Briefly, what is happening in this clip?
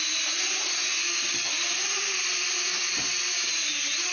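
Eachine H8C mini quadcopter's small brushed motors and propellers whining steadily as it hovers, the pitch wavering up and down with throttle corrections.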